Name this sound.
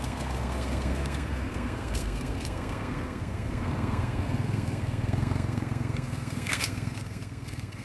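monkeys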